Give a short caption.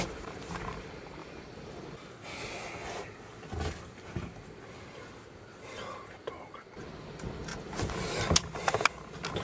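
Low whispering mixed with handling noise: scattered clicks, knocks and rustles from a hunter moving with a rifle in a wooden box stand.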